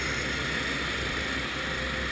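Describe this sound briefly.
Helicopter landing close by in snow.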